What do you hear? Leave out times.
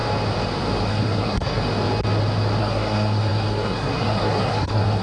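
Olive oil mill machinery running during cold extraction: a loud, steady mechanical drone with a strong low hum and a few faint steady high tones.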